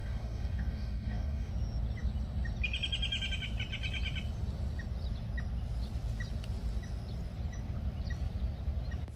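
A bird calling a rapid run of about ten short, even notes lasting under two seconds, over a steady low rumble, with faint short chirps scattered around it.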